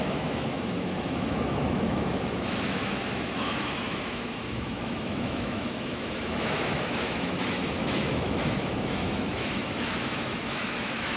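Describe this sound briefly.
Steady, dense noise of factory-floor machinery.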